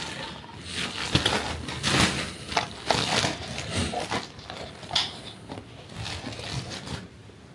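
Irregular crinkling and rustling of handled material, stopping a little past six and a half seconds in.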